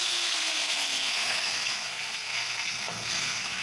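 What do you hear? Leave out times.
Angle grinder coming off the cut.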